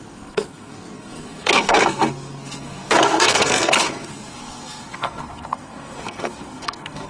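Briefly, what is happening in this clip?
Antique wall-clock parts (pendulum, winding key, metal rods) being handled on a wooden surface: irregular knocks and clicks.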